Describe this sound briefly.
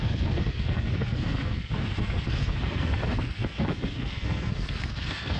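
Wind rumbling and buffeting on the action-camera microphone while skiing.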